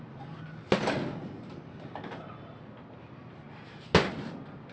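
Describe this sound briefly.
Boxing gloves punching a hanging heavy bag.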